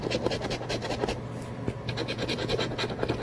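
A metal coin scratching the coating off a scratch-off lottery ticket in rapid, repeated short strokes, uncovering the winning numbers.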